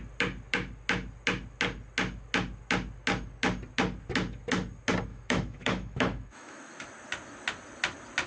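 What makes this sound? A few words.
hammer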